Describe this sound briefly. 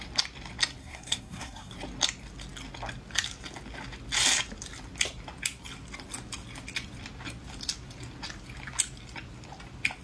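Close-miked eating of braised shrimp and abalone.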